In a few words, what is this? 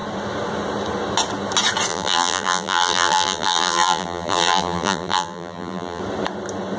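spoon stirring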